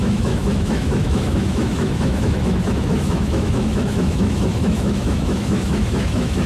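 Steam locomotive under way, heard from its own cab: a loud, steady, dense rush of sound from the engine working and its running gear on the rails.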